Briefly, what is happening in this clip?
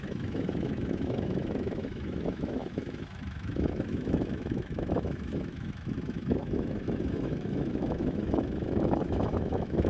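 Kubota tractor's diesel engine running.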